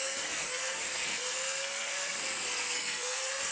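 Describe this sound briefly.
Electric angle grinder with a disc grinding and shaping wood, running steadily, its motor pitch dipping and recovering again and again as the disc is pressed into the wood.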